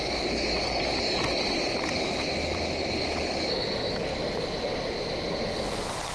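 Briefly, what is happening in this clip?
Battered hairtail pieces deep-frying in a pot of hot oil, a steady sizzle.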